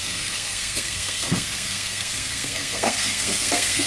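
Chopped onions, tomatoes and chillies sizzling in oil in a metal pan. A steel spoon knocks sharply against the pan twice. From about three seconds in it scrapes and clinks against the pan as the vegetables are stirred.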